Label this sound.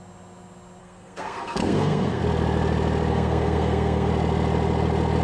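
truck engine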